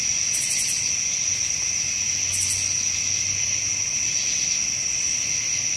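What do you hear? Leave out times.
Steady night chorus of crickets and other insects, a continuous high shrill in two pitches.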